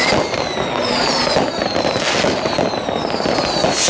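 Many fireworks and firecrackers going off at once: near-continuous bangs and crackling, with a few high whistles falling in pitch and one louder bang near the end.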